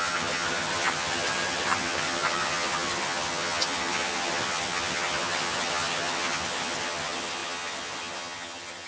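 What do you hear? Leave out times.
Heavy rain falling steadily, with occasional drop ticks.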